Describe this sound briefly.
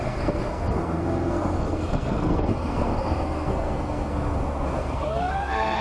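Road traffic passing, with wind on the microphone.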